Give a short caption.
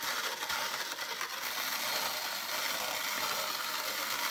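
Hand-cranked toy mixer of a 1993 Mattel McDonald's Happy Meal Hamburger Snack Maker grinding crispy rice cereal and chocolate drink mix.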